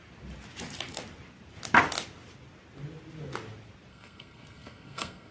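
Paper rustling and a few soft taps as a book page is turned by hand, loudest about one and a half seconds in.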